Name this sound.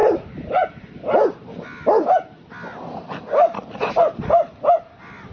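dog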